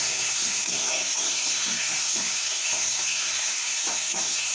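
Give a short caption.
Chopped onions, tomatoes and green chilli sizzling in oil in a metal kadai as the tomatoes cook down, with a slotted metal spatula scraping and clinking against the pan now and then as it is stirred.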